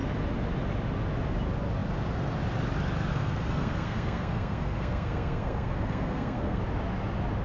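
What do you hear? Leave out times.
Steady city street traffic noise: a continuous low rumble of passing engines.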